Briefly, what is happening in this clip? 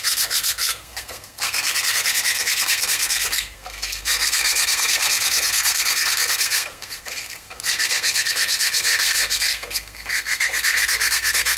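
Sandpaper rolled into a tube, rubbed by hand over a carved Manchurian walnut figurine in fast, short strokes. The rubbing comes in several runs with brief pauses.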